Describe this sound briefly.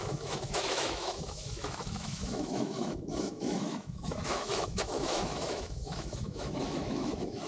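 Snowboard carving down a groomed slope, its edges scraping the snow in a steady rush with short scrapes on the turns, under heavy wind rumble on the action camera's microphone.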